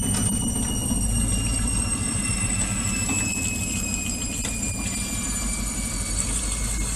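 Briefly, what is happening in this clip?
Indesit washing machine's motor whining steadily over a low rumble as the drum turns with water and suds during the wash.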